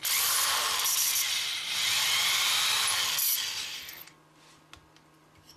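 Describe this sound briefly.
Corded electric drill with a 3/16 inch bit drilling through a square antenna boom tube, enlarging 1/8 inch pilot holes.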